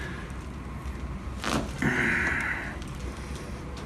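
A single short crack about one and a half seconds in, a spinal joint popping under a hand-over-hand chiropractic thrust on the lower back, followed by about a second of soft, breathy hiss.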